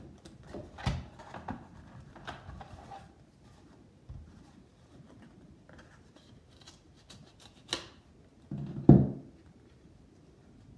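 Small scissors snipping several times through the edge of a cardboard software packet, with paper rustling between the cuts. About nine seconds in comes the loudest sound, a dull thump as the scissors are set down on the table mat.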